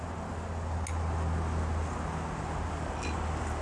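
Steady low mechanical hum with a broad background rush, easing off a little past halfway, and one faint click about a second in.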